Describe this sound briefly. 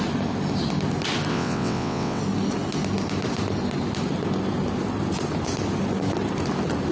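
A dwarf hamster biting and gnawing at its cage.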